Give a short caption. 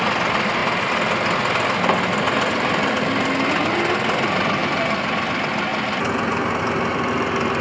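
A farm tractor's engine runs steadily.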